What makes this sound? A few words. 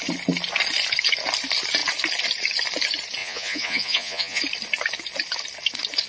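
frying oil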